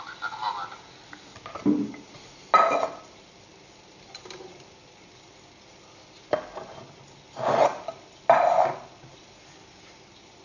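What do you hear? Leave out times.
A metal calorimeter can clunks and scrapes as it is moved on the table.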